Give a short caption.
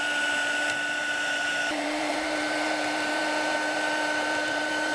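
Heat gun blowing hot air to shrink heat-shrink tubing over freshly soldered wire joints: a steady fan rush with a whine.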